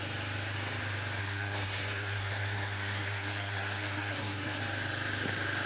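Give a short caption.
Ponsse Ergo forest harvester's diesel engine idling steadily with a low, even hum while the machine stands.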